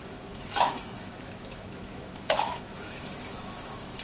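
A spoon scooping ghee from a plastic tub into a nonstick frying pan, knocking and scraping three times, each about a second and a half apart.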